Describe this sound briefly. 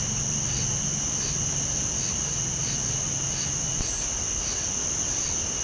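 Insect chorus.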